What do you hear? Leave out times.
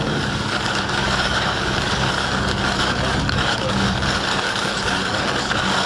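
Heavy storm rain pelting a moving car's windshield and body, heard from inside the car as a dense, steady hiss over a low hum from the car.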